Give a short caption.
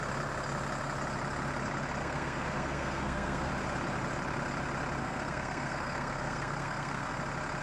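Volvo FL6 truck's diesel engine running steadily with a constant low hum while its truck-mounted knuckle-boom crane is operated.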